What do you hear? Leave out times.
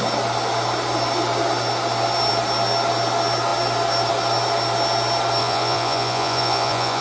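Electric air pump blowing steadily into a large inflatable pool as it fills, with a constant hum and whine.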